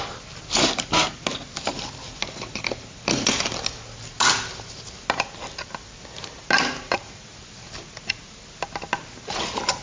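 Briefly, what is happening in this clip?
Lids being pried off metal paint cans with a tool: irregular metallic clicks, taps and short scrapes.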